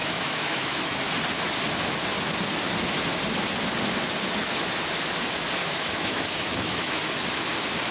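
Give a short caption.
Heavy rainstorm downpour: a steady rush of rain pouring down, with water sheeting off the roof edge.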